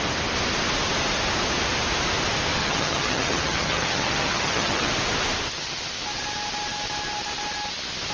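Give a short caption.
Radio receiver static from an SDR tuned to the Athenoxat-1 satellite's 437 MHz downlink.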